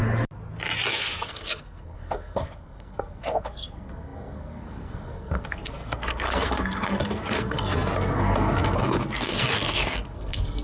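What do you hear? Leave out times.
A plastic blister pack being opened and pulled off its cardboard backing: crackling plastic, tearing card and scattered sharp clicks.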